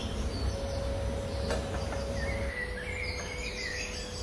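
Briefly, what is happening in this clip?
Small birds chirping on and off over a steady low hum.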